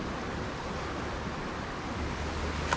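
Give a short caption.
Footsteps rustling and crunching through wet leaf litter and brush, with scattered sharp cracks of twigs.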